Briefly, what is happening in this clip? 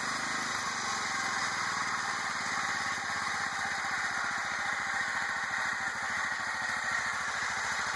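Kohler Command 15 single-cylinder engine on a Ford New Holland LS35 lawn tractor running steadily, fed by a newly fitted Briggs & Stratton impulse fuel pump.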